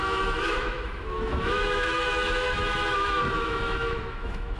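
Steam locomotive chime whistle blowing long held blasts, several pitches sounding together. There is a short break about one and a half seconds in, and the whole sounds over the low rumble of the moving train.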